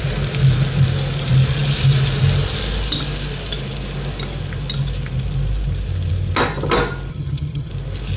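Beaten egg mixture sizzling in hot melted butter in a non-stick frying pan as it is poured in and spread, with a metal spoon scraping and tapping on the pan; two sharper clinks of the spoon about two-thirds of the way through.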